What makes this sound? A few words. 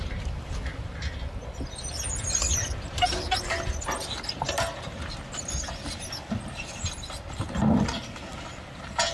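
wheelbarrow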